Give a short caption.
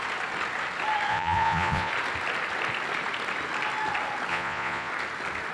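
Audience applauding.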